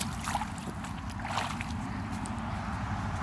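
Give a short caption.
Water sloshing and gurgling as a foot steps through soft creek mud and shallow water.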